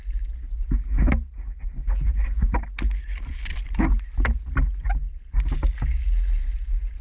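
Water splashing and sharp knocks in quick, irregular succession as a hooked blue marlin thrashes at the surface beside the boat, over a steady low rumble.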